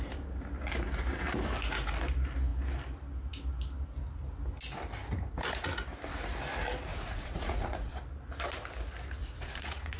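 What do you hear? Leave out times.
A cardboard box is cut open and unpacked: plastic bags and foam packing peanuts crinkle and rustle as they are handled, with scattered sharp taps and clicks. A low steady hum runs underneath.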